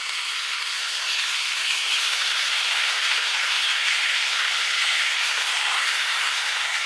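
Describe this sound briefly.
Märklin model train running along its track, with the noise of its wheels on the rails and its motor.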